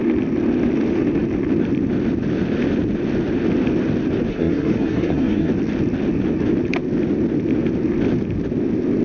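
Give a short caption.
Steady wind rush on the microphone of a road bicycle riding at speed, with rolling noise from the bike; a few faint ticks.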